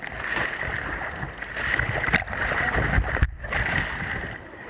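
Kayak paddle strokes and water splashing close to the boat, with a burst of spray thrown over the kayak about three to four seconds in.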